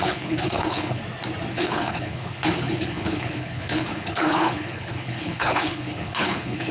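A spoon scraping and knocking against a cooking pot as a thick date-and-tamarind chutney mixture is stirred, in uneven strokes about once or twice a second, over a low steady hum.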